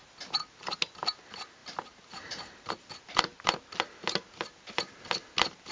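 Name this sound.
hand mixer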